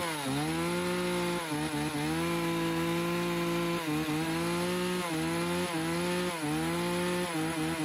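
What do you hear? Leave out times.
Ryobi 35cc two-stroke chainsaw with a sound-damping muffler, running after a test start.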